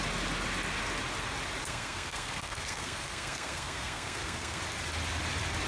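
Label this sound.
rain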